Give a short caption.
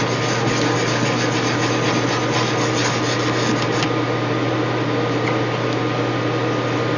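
A steady machine hum, a constant low drone with a few faint steady whine tones, like a fan or motor running.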